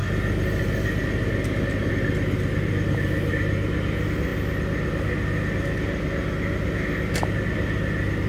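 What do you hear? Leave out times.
A crane truck's diesel engine runs steadily, driving its hydraulic knuckle-boom crane as it lifts a concrete septic tank.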